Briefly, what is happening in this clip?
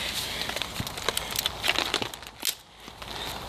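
Heavy survival knife chopping and splitting pine wood: sharp wooden knocks, a few early on, scattered ones through a stretch of rustling.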